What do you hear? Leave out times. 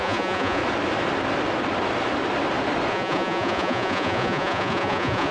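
Whitewater river rapids rushing steadily.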